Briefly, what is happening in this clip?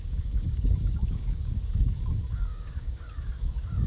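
Water trickling and gurgling.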